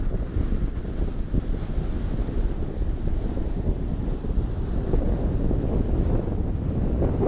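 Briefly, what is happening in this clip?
Strong wind buffeting the microphone over heavy surf breaking and washing up a sand beach.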